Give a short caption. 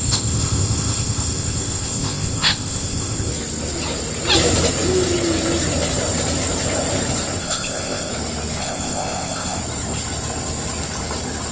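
Small water splashes and drips with scattered light clicks from white-breasted waterhens at their cage's water bowl and feed tray.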